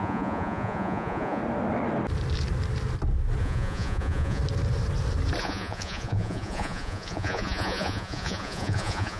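Outdoor riverside ambience: a steady rushing noise for about three seconds, then after a sudden change, wind rumbling on the microphone with scattered small knocks and clicks.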